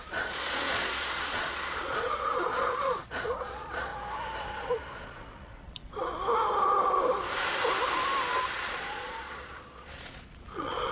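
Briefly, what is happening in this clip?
A man breathing hard and laboriously.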